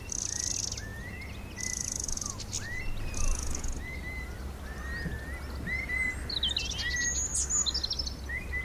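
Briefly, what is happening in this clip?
Outdoor ambience of small wild birds chirping and singing with many short high notes, over a low wind rumble on the microphone.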